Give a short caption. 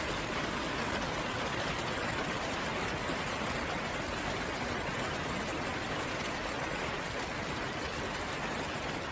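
Hail falling hard, a steady dense patter of hailstones that starts suddenly and keeps on without let-up.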